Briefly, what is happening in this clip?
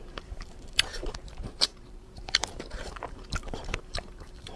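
Close-miked ASMR chewing and biting of a mouthful of food, a dense run of short, irregular crunchy and wet clicks.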